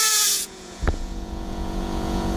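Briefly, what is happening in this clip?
Compressed-air nozzle hissing against a three-armed fidget spinner, whose whine climbs steadily in pitch as the air drives it faster.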